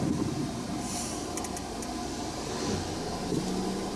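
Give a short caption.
Car cabin noise at low speed in slow traffic: a steady low engine and road hum, with a few light clicks.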